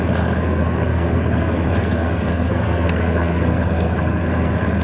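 Steady low hum of background room noise, with a couple of faint ticks and no handling sounds.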